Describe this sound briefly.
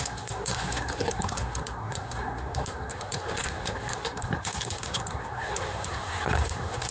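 Small wood campfire crackling.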